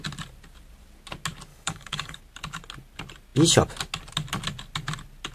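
Typing on a computer keyboard: an irregular run of quick key clicks. A short burst of voice about three and a half seconds in.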